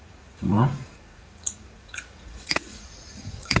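Computer mouse clicking: a few single clicks, the sharpest two about a second apart near the end.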